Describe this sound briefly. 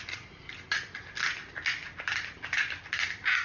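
Kitchen shears snipping through a cooked king crab leg's shell.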